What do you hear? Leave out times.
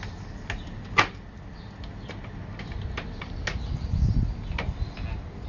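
Scattered metallic clicks and light knocks as the kick start lever of a 2006 Honda CRF250R is handled and fitted onto its shaft.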